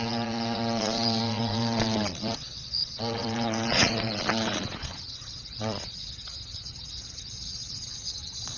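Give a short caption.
A wasp buzzing in bursts as it struggles in a praying mantis's grip.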